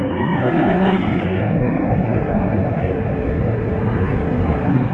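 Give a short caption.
Honda CBR500R's parallel-twin engine running under way, its pitch rising and falling through the bends, over steady wind noise on the microphone.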